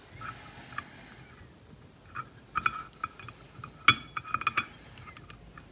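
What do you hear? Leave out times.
Small metal lock parts clinking and clicking as a Kwikset SmartKey cylinder is taken apart with a hook pick over a brass parts tray: a scatter of sharp clinks.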